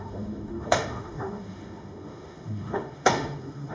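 Chess clock pressed twice during blitz play: two sharp clicks about two and a half seconds apart, with a lighter knock of a piece set down on the board just before the second.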